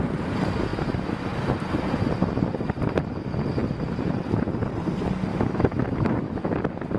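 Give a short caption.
M109 self-propelled howitzer's diesel engine running as the tracked vehicle creeps along steel railway flatcars.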